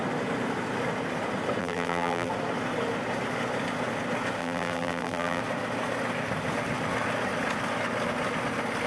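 Rio Grande Southern Galloping Goose railcar's engine idling steadily while the car is turned on a turntable.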